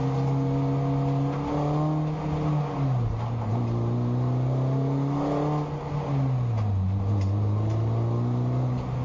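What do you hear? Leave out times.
Mini Cooper race car engine heard from inside the cabin at racing speed. The revs climb steadily and drop away again several times.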